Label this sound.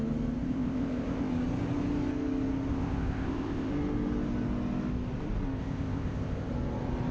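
car engine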